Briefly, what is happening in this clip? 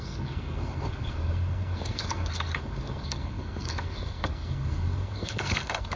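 Jackdaw pecking at peanut crumbs on a wooden table.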